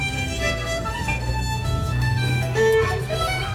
High St, Skipton, UK - Busking